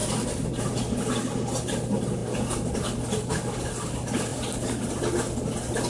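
Steady low hum of running aquarium equipment, with faint hiss and light irregular clicks and ticks scattered throughout.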